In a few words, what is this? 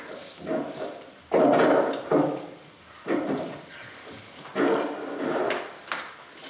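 voice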